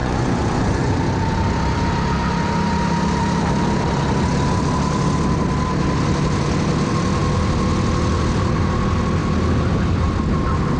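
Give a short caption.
Racing go-kart engine heard from on board at full throttle.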